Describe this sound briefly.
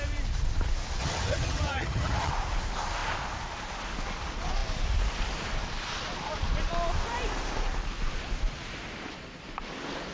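Skis scraping and hissing over slushy spring snow while skiing moguls, with wind buffeting the microphone in gusts.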